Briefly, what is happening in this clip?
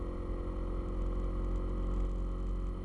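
Motorcycle engine running under way.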